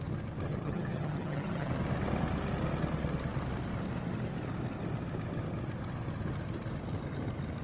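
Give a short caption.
Light aircraft's propeller engine running steadily at low power, heard from on board.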